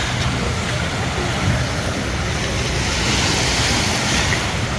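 Small waves washing onto a sandy beach, one wash swelling about three and a half seconds in, with wind on the microphone and a low steady rumble underneath.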